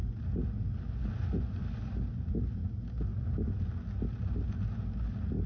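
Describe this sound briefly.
Gusty storm wind buffeting the microphone: a steady, fluttering low rumble that swells with the gusts.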